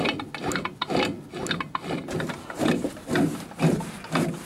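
A motorcycle engine's flywheel magneto being turned over by hand, with rasping, rubbing strokes about twice a second. The plug is sparking from the hand-turned magneto.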